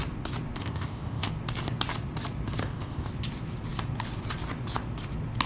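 Tarot deck shuffled by hand: a faint, quick run of card flicks, several a second.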